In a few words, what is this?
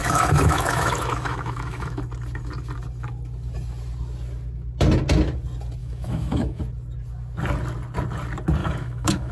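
boiling pot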